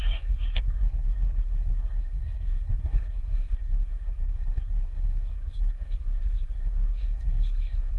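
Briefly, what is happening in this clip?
A four-wheel drive running slowly over a rough gravel and rocky track, with a steady low rumble of engine and tyres.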